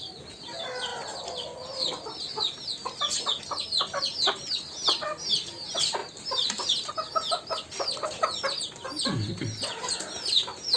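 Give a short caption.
Chickens calling steadily: a dense stream of high, downward-sweeping peeps with occasional clucks. Spoons click now and then on the plates.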